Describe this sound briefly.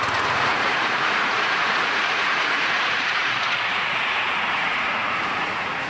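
Miniature ride-on steam locomotive passing with its train, a loud steady hiss of steam over the running of the wheels, fading away as it moves off.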